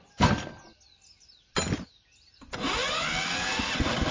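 Two sharp knocks, then an engine starting: a quick upward sweep in pitch about two-thirds of the way in, settling into a steady, fast, even idle near the end.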